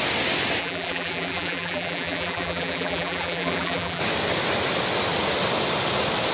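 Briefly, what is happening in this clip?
River water rushing over flat rock ledges in shallow cascades and rapids.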